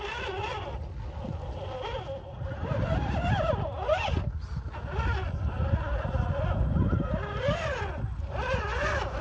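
RC rock crawler's electric motor and gearbox whining, the pitch rising and falling again and again as the throttle is worked while it crawls over rocks, over a steady low rumble.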